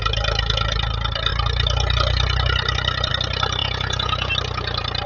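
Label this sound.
tractor engine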